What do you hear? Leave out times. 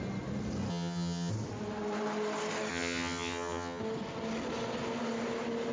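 Several performance-car engines in short clips cut one after another, loud exhaust notes revving and accelerating, their pitch climbing and falling as the cars pull away and pass.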